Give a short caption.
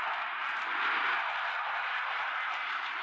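Jet roar from a Sukhoi Su-27's twin AL-31F turbofan engines in display flight, with afterburners lit.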